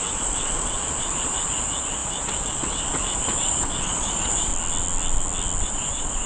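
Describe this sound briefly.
Night-time insect chorus.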